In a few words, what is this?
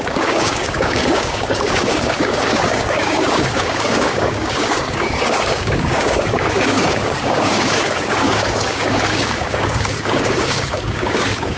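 wading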